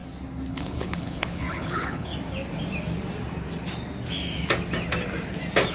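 Rabbit chewing cabbage leaves, a few crisp crunches and clicks, with birds chirping briefly in the background over a faint low hum.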